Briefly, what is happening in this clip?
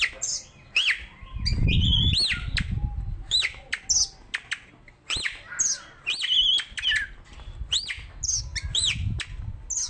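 Caged Oriental magpie-robin (kacer) singing in long varied bouts: loud bending whistles mixed with rapid harsh ticks and rasping notes, phrase after phrase.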